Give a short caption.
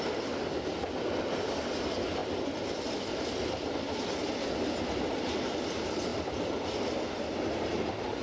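Freight train's covered wagons rolling past close by: a steady, loud rolling noise with the clickety-clack of the wheels over the rail joints.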